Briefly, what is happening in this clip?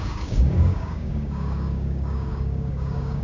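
A motor vehicle engine idling close by, a steady low hum.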